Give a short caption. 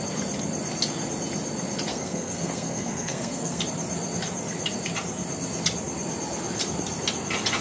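Chewing and eating sounds from two people eating pizza by hand, with scattered small clicks and smacks.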